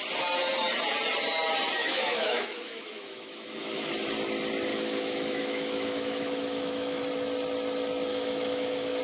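A power tool runs under load with a loud hiss and a wavering whine, and stops about two and a half seconds in. A quieter, steady hum with a few fixed tones follows.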